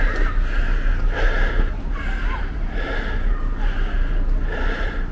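A man breathing hard and rhythmically close to the microphone, about one breath every three-quarters of a second: he is out of breath from climbing a steep trail.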